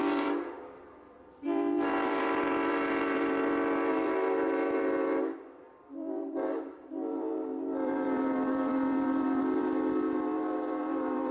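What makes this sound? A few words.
train horn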